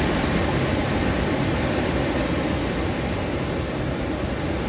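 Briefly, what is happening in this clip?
Surf from a rough sea breaking along a sandy beach.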